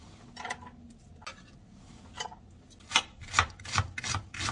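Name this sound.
kitchen knife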